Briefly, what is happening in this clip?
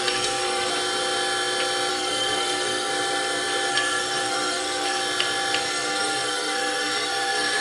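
Table of a Gardner model 618 surface grinder being cranked by hand along its roller-bearing ways. It gives scattered light clicks and ticks over a steady hum of many tones. The travel is smooth, with no tight or loose spots.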